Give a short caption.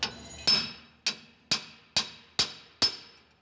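Hammer striking steel at a Hyundai bus's rear wheel hub.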